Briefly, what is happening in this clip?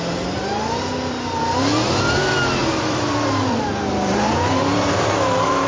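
Supercharged 426 V8 of a Dodge Charger, fitted with a Demon blower, revving hard as the car accelerates.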